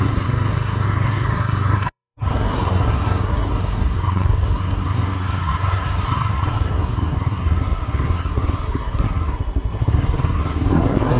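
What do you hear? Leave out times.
Honda CB 250F Twister's single-cylinder four-stroke engine running steadily.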